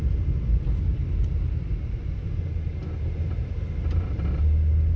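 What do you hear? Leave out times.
Steady low rumble of a taxi driving through town, heard from inside the car: engine and road noise.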